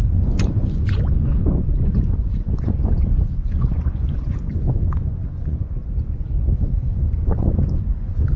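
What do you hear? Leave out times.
Steady low rumble of wind on the microphone with water sloshing around a person wading in shallow sea water, broken by a few short sharp splashes.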